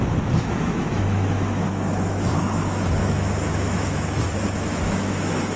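White-water mountain river in spate rushing over rocks below a bridge: a loud, steady rush of water. A brief thump near the end.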